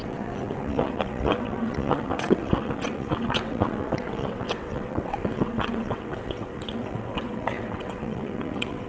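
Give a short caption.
A person chewing mouthfuls of egg fried rice, making many small irregular clicks.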